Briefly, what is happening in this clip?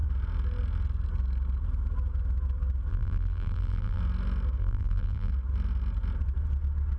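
Motorcycles riding in a group at steady road speed, heard from a bike-mounted camera: a steady low rumble of engines and wind on the microphone.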